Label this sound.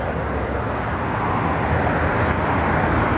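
diesel locomotive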